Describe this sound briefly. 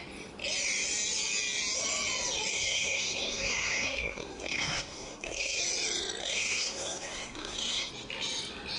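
Pig squealing.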